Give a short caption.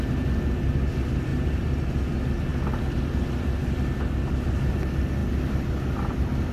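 Marine engine running steadily.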